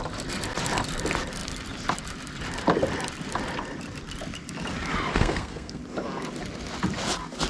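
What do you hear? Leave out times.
Small waves lapping and slapping against the side of a fishing boat, irregular, with scattered light clicks and a couple of louder slaps.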